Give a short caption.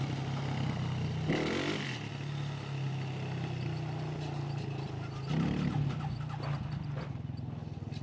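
Small Suzuki quad's engine running under a child rider, its pitch and loudness rising and falling with the throttle.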